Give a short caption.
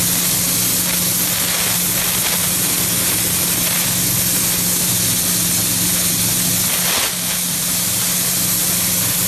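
Steady hiss of air in a paint spray booth over a constant motor hum.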